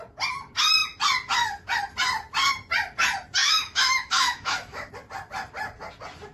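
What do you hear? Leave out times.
Shiba Inu puppy crying and whining.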